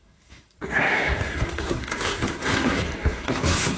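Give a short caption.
Cardboard and packing paper rustling and scraping as they are handled: a few soft handling noises.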